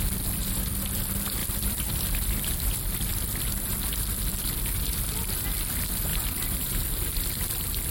Fu Bell, National Taiwan University - fountain
At the university, fountain
4 March 2016, 15:11